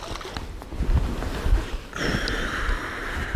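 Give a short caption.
A hooked coho salmon splashing and thrashing in shallow water at a grassy stream bank, mixed with dry grass rustling and knocking against a body-worn camera.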